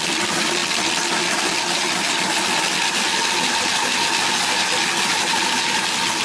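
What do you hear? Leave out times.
Non-motorised wooden-slat dog treadmill clattering in a fast, continuous rattle as a Staffordshire Bull Terrier runs on it.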